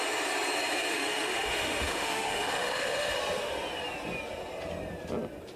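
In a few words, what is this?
electric motor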